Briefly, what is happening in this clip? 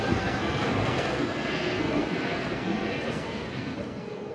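Victoria line 2009 Stock Tube train accelerating away from the platform.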